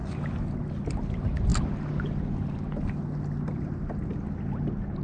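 Small waves lapping against a plastic fishing kayak's hull as it drifts, with scattered light ticks and a slightly louder knock a little under two seconds in, over a low steady hum.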